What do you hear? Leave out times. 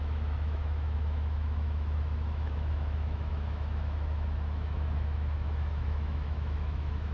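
A steady low engine drone under a haze of wind and water noise, slowly growing louder.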